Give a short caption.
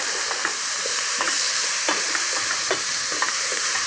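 Diced apple, carrots and onions sizzling in goose fat in a stainless-steel pot while being browned, stirred with a wooden spatula that knocks and scrapes against the pot in frequent light, irregular strokes over a steady hiss.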